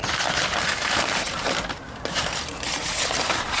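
Handling of a bouquet: the florist's paper wrapping crinkling and flower and eucalyptus stems rustling, in irregular bursts with a few sharp small clicks.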